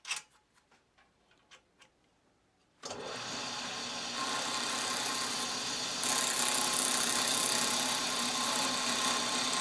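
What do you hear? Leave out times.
A few light clicks.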